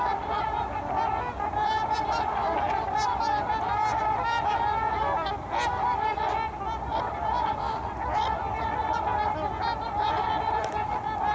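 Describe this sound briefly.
A large flock of trumpeter swans on the water calling nonstop, a dense chorus of overlapping honks.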